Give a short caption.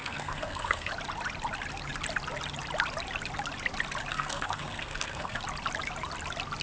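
Shallow creek trickling over rocks and fallen branches: a faint, steady babble of many tiny splashes.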